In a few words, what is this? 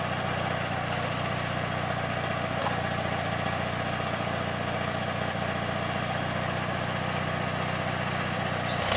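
engine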